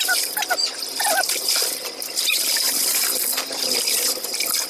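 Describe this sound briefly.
Laundry being washed by hand in a basin: irregular splashing and dripping of water as wet cloth is wrung and squeezed.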